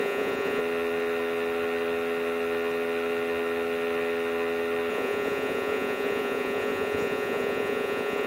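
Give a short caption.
Steady electrical mains hum, a buzzing drone with many overtones.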